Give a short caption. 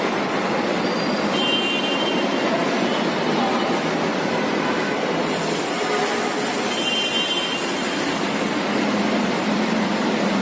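Road-traffic ambience: a steady wash of vehicle noise.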